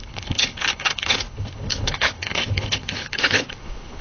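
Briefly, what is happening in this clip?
Metal trim ring being worked off a refrigerator: a run of light clicks and rattles.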